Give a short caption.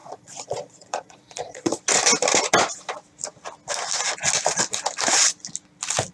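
A cardboard trading-card hobby box being torn open and its wrapped card packs pulled out: irregular tearing, crinkling and scraping.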